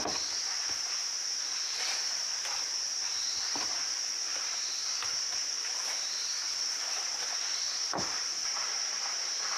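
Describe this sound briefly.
Loose stones clacking together as they are set down and stacked by hand, sharp knocks about half a dozen times.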